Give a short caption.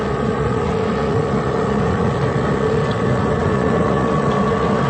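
A heavy truck's diesel engine running at low, steady revs as it slowly pulls a fifth-wheel RV and a trailing tote dolly.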